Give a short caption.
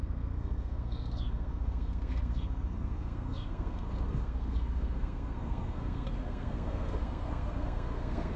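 Passenger train running, heard from the driver's cab.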